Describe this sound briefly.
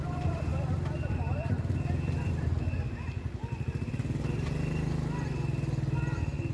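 Small motorbike engine running steadily, a low continuous drone that holds through the whole stretch.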